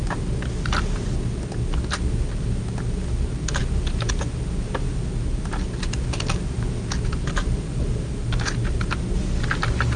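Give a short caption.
Typing on a computer keyboard.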